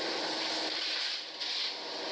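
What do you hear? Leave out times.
Steady hum of processing machinery in a fish-handling room, with frequent short knocks and clatter as fish and plastic fish crates are handled.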